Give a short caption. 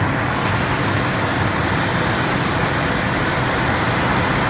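Aerial ladder fire truck's diesel engine idling steadily.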